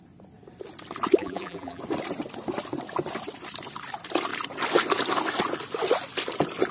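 Water splashing and sloshing as a plastic toy fire truck is swished and scrubbed by hand in a tub of muddy water, starting about a second in.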